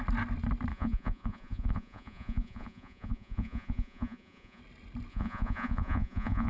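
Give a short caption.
Jet ski engine under loud, irregular rumbling and buffeting on the microphone while moving slowly.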